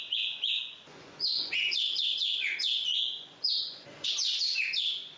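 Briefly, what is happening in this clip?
Leafbird (chim thanh tước) singing.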